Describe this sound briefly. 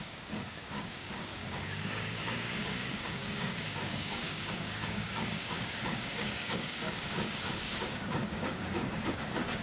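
Two steam locomotives, Lambton Colliery No. 29 leading Caledonian Railway No. 419, pulling away with a train.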